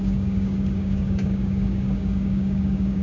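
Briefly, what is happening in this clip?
A moving vehicle's steady running noise: a low rumble under a constant, unchanging hum.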